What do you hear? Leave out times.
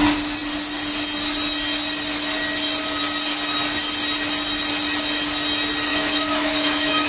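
Horizontal band sawmill running with its blade cutting through a log: a steady sawing noise over a strong low hum.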